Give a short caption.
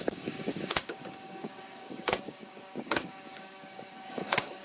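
Pneumatic nail gun firing nails into a wooden cabinet top.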